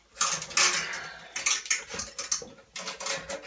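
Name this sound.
French horn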